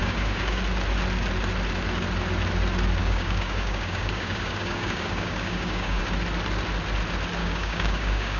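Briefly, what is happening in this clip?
Steady hiss of rain falling.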